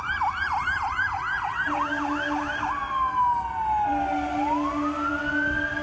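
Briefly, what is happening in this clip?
Fire truck sirens wailing, several at once, rising and falling out of step with one another.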